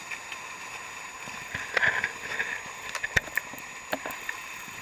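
Nacra 580 catamaran under sail: water rushing along the hull with a steady hiss. There is a louder rush about two seconds in, then several sharp clicks and knocks.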